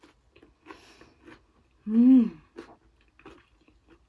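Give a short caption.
Close-up mouth sounds of a person eating curry and rice: soft chewing, small smacks and clicks throughout.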